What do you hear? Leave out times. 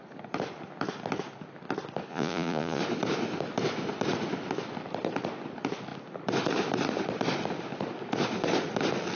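The Last Warrior FP5018-A, a 30-shot 500-gram consumer firework cake, firing its whole display.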